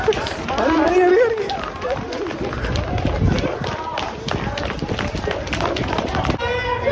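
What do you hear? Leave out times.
Footsteps of a crowd running on pavement, a rapid run of light impacts, with indistinct voices among them.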